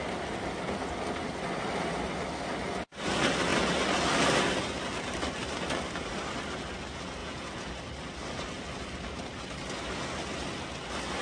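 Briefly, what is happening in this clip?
Heavy rain and gusting wind heard from inside a car, rain streaming down the window glass.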